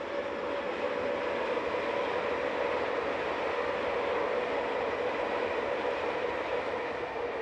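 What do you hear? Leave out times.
Two InterCity 125 (HST) trains with class 43 diesel power cars passing each other at speed.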